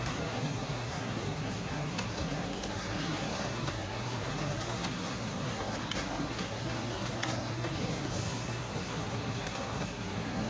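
Steady mechanical din of industrial sewing machines running, an even low hum with faint clicks.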